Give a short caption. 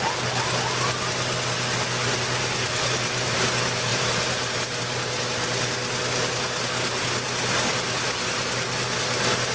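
Stripe Hog line-removal truck at work: its water-blasting head with vacuum recovery strips a painted lane line off asphalt. It makes a steady, loud rushing noise over the low drone of the truck's engine.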